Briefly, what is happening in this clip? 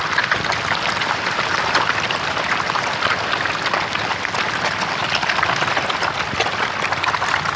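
A dense mass of hybrid magur catfish churning at the pond surface: a steady crackling patter of countless small splashes and slaps of water.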